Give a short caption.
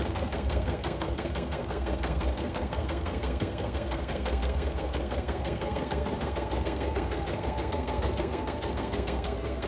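CNY computerised embroidery machine stitching steadily at speed, the needle going in a fast, even rhythm. It is a test run after repair of heavy turning and poor stitching, with a new inner rotary hook, presser foot and bobbin case fitted.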